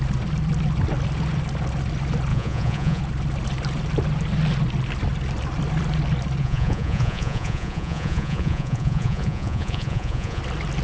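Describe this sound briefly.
Boat engine running steadily, with running water along the hull.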